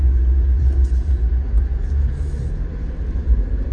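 Steady low rumble of a vehicle driving slowly on a dirt road, heard from inside the cabin.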